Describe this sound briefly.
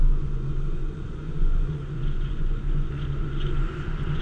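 A car driving on a paved road: a steady low engine hum under tyre and wind noise.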